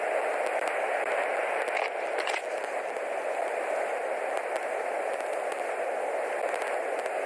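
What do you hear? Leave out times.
Steady static-like hiss from the nest camera's microphone.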